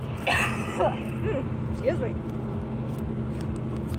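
Semi truck's diesel engine droning steadily, heard from inside the cab. A throat-clearing comes about half a second in.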